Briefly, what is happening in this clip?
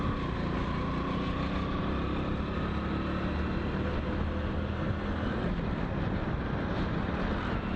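Motorcycle engine running as it is ridden along a highway, its note wavering with speed.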